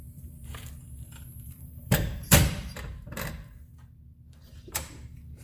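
Metal clunks from a floor jack and jack stand as a van is lowered to the ground: two loud knocks a little over one and a half seconds in, the second ringing briefly, a lighter one about a second later and a short click near the end, over a low steady hum.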